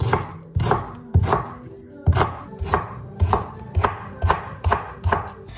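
Knife chopping through quince on a wooden cutting board: about ten sharp chops, roughly two a second, that stop near the end, leaving a faint steady hum.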